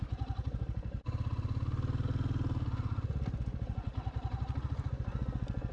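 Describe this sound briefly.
Royal Enfield Classic 350's single-cylinder engine running steadily as the motorcycle is ridden along a rough dirt track.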